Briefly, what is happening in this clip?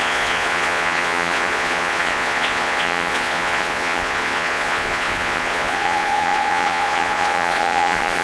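A large audience applauding steadily.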